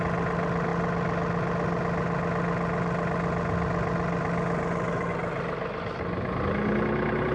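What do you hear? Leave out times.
A John Deere compact tractor's diesel engine running steadily.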